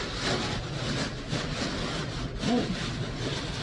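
Thin plastic bag crinkling and rustling in uneven bursts as it is pulled and bunched around a heat press.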